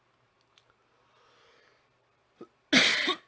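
A man coughs loudly once, about two and a half seconds in, with a short second burst just before the end. Before that there is only quiet room tone with a faint click.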